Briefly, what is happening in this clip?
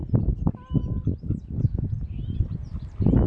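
Male mallard (drake) calling repeatedly with short quacks, over loud, uneven low rumbling noise.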